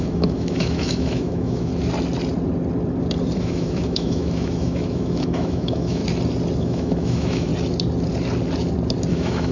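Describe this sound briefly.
Hands squishing and kneading a raw ground-beef meatloaf mixture in a bowl: soft wet squelches and small clicks over a steady low hum.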